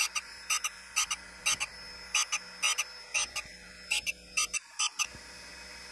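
Surface grinder running with a steady hum, overlaid by a quick series of short raspy ticks, about three or four a second and often in pairs, that stop about five seconds in.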